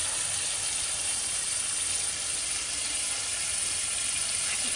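Steady background noise: a continuous high hiss over a low rumble, unchanging throughout, with no frog call.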